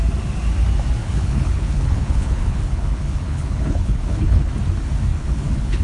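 Low, steady rumble of a car driving, engine and road noise heard from inside the cabin.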